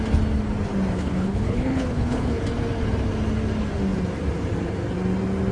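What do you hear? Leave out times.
Inside a moving Alexander Dennis Enviro 200 MMC single-deck bus with a Voith automatic gearbox: steady engine and road rumble under a drivetrain hum that holds one pitch.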